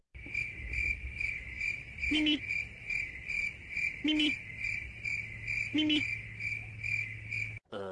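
Cricket chirping: a high pulsed trill repeating about twice a second, starting abruptly and cutting off near the end. A short, lower sound breaks in three times, about two seconds apart.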